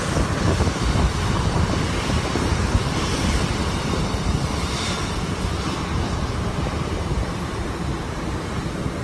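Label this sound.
vehicle horn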